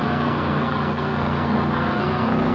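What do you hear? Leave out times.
Ski boat engine running at speed under a rush of wind and water.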